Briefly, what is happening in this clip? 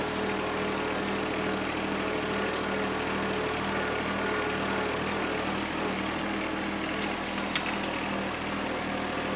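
John Deere 1025R compact tractor's three-cylinder diesel engine running steadily.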